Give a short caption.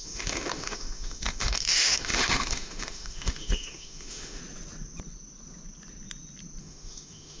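Water splashing and a hollow knock against the kayak as a small redear sunfish, just caught, is handled and flops about.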